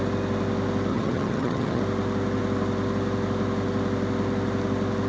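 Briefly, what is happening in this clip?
A steady, unchanging mechanical hum with a few held tones in it.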